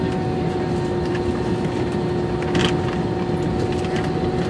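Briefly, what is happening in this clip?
Airbus A320 heard from inside the passenger cabin while taxiing: a steady engine drone with a constant hum.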